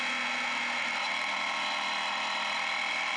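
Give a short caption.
Suzuki Gladius 650 V-twin motorcycle engine running steadily on a downhill ride, its pitch drifting gently up and down with engine speed.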